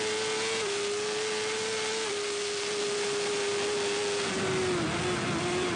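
Suzuki GSX-R1000 K5 superbike's inline-four engine running at high revs, heard onboard over heavy wind rush. The note dips briefly twice, about one and two seconds in, as if on quick upshifts. From about four and a half seconds the pitch drops and wavers as the throttle closes.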